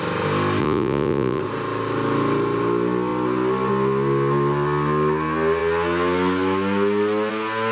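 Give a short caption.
Lambretta scooter's two-stroke single-cylinder engine during a power run on a roller dyno.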